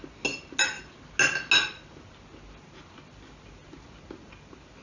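Metal spoon and fork clinking against a plate, about five quick ringing clinks in the first two seconds.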